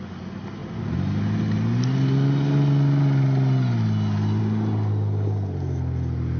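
Off-road SUV engine pulling up a sandy slope under load. The revs rise about half a second in and are highest as it passes close, drop about three and a half seconds in, and climb again near the end.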